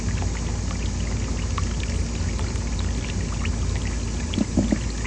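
Water from a garden hose running steadily into a pond.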